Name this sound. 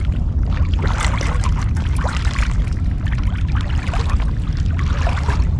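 wading footsteps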